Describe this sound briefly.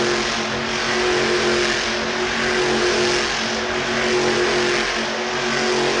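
Monster truck's supercharged V8 engine held at high revs through a donut.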